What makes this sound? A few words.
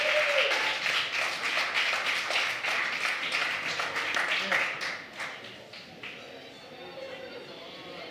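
audience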